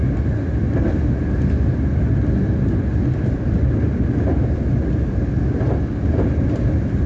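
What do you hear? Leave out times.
Siemens Nexas electric train running steadily on the line, heard on board: a continuous rumble of wheels on track with a faint steady whine over it and occasional small clicks.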